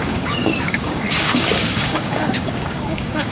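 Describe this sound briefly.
Ducks and gulls on a pond.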